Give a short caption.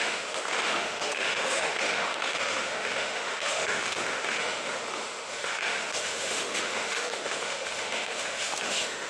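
Indistinct chatter of a crowd of onlookers standing around, a steady murmur with no single clear voice, with scattered sharp clicks throughout.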